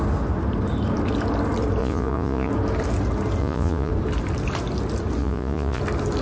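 Hand squishing and tossing slices of raw chicken breast in an oily marinade in a glass bowl: wet squelching and slapping with small crackles throughout.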